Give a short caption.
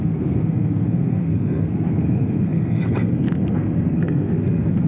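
Steady airliner cabin noise on descent to land: the low, even rumble of the jet engines and airflow heard from inside the passenger cabin, with a faint steady high tone over it.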